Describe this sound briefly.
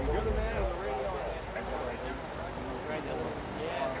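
Indistinct voices of people talking, with wind rumbling on the microphone.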